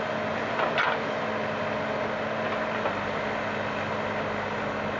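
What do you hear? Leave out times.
ACE backhoe loader's diesel engine running steadily under hydraulic load as the backhoe arm digs and dumps soil, the engine working harder in several swells.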